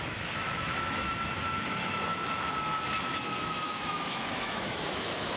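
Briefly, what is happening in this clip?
Four Rolls-Royce RB211 turbofan engines of a Boeing 747-400 freighter landing and rolling out: a steady jet roar with whining engine tones that slide down in pitch as it passes.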